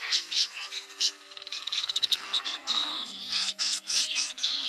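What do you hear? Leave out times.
Common snipe calling: many short calls from several birds overlapping densely.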